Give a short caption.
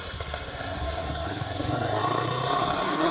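Motorcycle engine accelerating.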